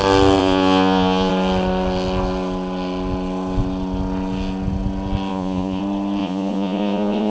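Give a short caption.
Engine and propeller of a 33%-scale Aeroworks Extra 300 radio-controlled aerobatic plane in flight.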